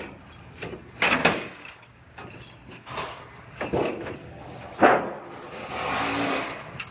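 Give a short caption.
Irregular metallic knocks and clanks of a car door's sheet-metal panels being handled on a stand, about nine in all.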